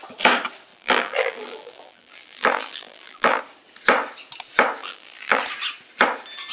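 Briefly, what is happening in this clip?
Chicken pieces frying in oil in a saj, loud sizzling with a few knocks as chopped tomatoes are tipped in.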